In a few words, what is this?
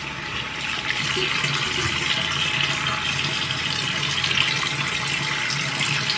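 faucet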